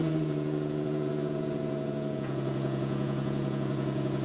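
2004 Infiniti G35 coupe's 3.5-litre VQ35 V6 idling just after start-up, heard at the tailpipe with the exhaust cutout valve closed (quiet mode). The idle eases down and drops a step about two and a half seconds in, settling to a steady idle.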